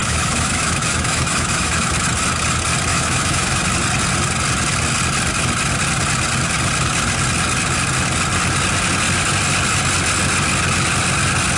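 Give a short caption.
Modified pulling tractor's engine running loud and steady.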